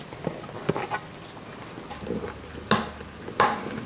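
Small fittings being pressed into a hard black flyscreen by gloved hands: faint taps and rustles, then three sharp clicks in quick succession near the end.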